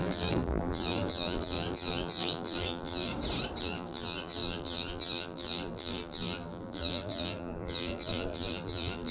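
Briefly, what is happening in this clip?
Small birds chirping outdoors: a fast, steady run of high, short chirps that goes on without a break.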